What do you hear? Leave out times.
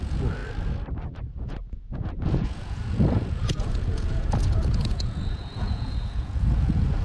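Wind buffeting the microphone of a camera on a moving road bike, a steady low rumble, with frequent short knocks and rattles from the bike running over a wet road surface.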